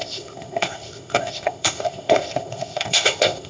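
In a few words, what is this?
pastry cutter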